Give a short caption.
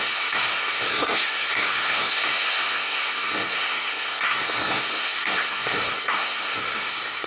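A spoon scrapes and stirs grated carrots and sugar in a metal pan over a steady frying sizzle.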